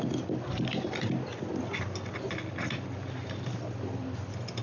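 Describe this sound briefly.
Hand screwdriver driving small screws into steel hinges on aluminium plates: scattered light metal clicks and taps as the screws are set and turned, some in quick clusters, with a soft scraping in between.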